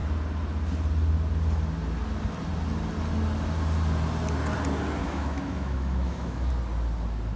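Motor vehicle engine idling: a steady low rumble.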